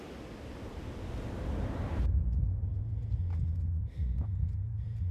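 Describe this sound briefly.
Ocean surf washing in as a steady hiss.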